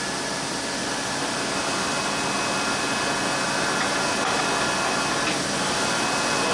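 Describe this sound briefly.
Pneumatic valve grinding machine running while it grinds a MAN B&W exhaust valve.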